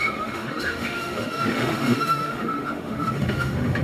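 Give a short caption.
Train running along its track with a steady low rumble, and a high steady squeal over it, typical of wheels grinding on a curve.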